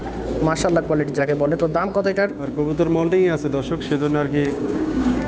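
Domestic pigeons cooing: a repeated low call, each phrase held for about a second, going on throughout, with people talking over it.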